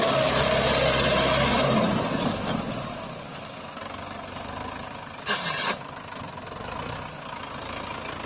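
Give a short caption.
Mahindra Yuvo Tech+ tractor's diesel engine running steadily while working a rotavator through flooded paddy mud.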